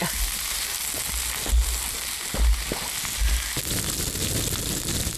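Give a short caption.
Pork-belly-wrapped cabbage rolls sizzling on a griddle over a wood fire: a steady hiss with scattered small crackles.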